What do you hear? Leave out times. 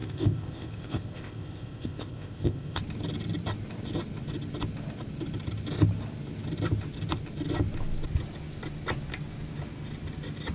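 Steel chisel pushed by hand into a hardwood block, paring out a joint: irregular crisp crunches and clicks as the wood fibres shear and shavings curl off, over a steady low background hum.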